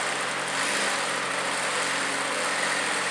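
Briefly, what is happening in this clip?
Steady mechanical hum of a running motor, even throughout.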